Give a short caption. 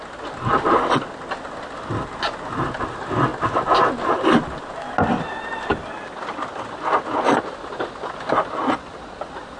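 A kitchen knife chopping on a wooden cutting board.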